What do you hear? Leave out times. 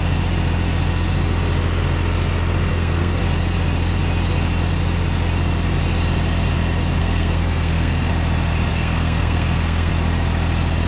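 John Deere tractor's diesel engine running steadily while the tractor is under way, heard close up from the driver's seat.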